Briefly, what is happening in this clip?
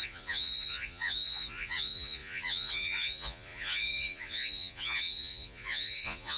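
Songbird nestlings begging in the nest.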